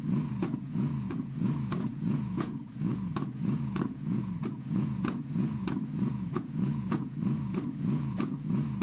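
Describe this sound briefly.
Mercedes-AMG GT3 Evo race engine, a 6.2-litre naturally aspirated V8, warming up while heard close to its side-exit exhaust.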